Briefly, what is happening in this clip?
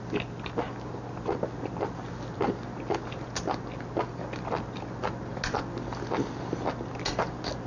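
Close-miked chewing of a mouthful of raw live octopus.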